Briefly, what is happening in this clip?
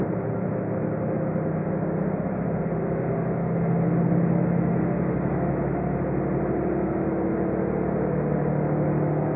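Diesel local train heard from inside the passenger cabin while running: a steady engine drone mixed with running noise, the engine note shifting up and down a few times.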